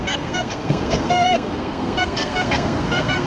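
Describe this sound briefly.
Waves washing up on a sandy beach, with birds calling throughout in many short, repeated chirps.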